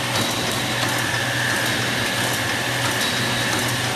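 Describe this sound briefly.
Automatic end sheet tipping machine running continuously: a dense, rapid mechanical clatter over a steady low hum.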